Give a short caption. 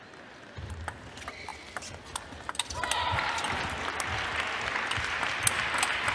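Table tennis ball clicking off bats and table during a doubles rally.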